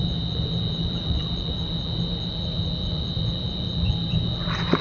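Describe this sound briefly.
Night insects droning, two steady high-pitched tones with faint fast regular chirps over them for much of the time, above a steady low hum.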